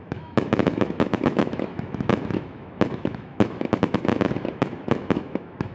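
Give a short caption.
Aerial fireworks display.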